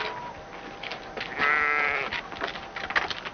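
A lamb bleats once about halfway through, a single wavering call lasting under a second.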